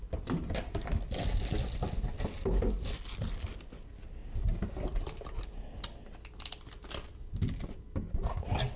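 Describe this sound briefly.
Hands opening a cardboard trading-card box (Panini Contenders Optic): cardboard and wrapper rustling, tearing and crinkling, with scattered soft taps and knocks.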